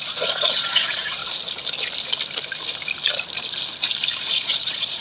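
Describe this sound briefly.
Water splashing and trickling in a plastic basin as green eggplants are rubbed and rinsed by hand.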